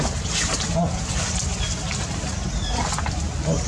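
Macaque giving two short, low calls, one about a second in and one near the end, with a few brief clicks and rustles over a steady low hum.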